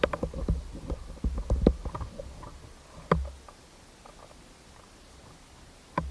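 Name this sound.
microphone knocks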